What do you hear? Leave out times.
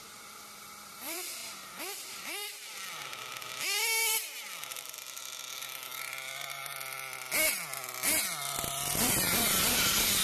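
Nitro RC car's Picco .28 two-stroke glow engine with an ERCM Endbleed pipe, revving up and down in high-pitched sweeps as the car accelerates, brakes and passes.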